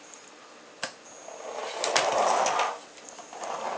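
A sharp click about a second in as the release mechanism lets go, then a rubber-band-powered car on CD wheels rolling across a wooden floor for about a second and a half.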